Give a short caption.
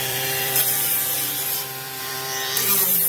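Wooden boards scraping and bumping against each other as they are handled, in several short bursts, over the steady hum of a running shop machine.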